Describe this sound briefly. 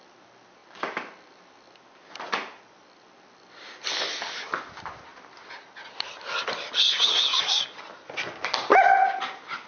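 Small dogs, Lhasa apsos, at play: several short scuffly noises.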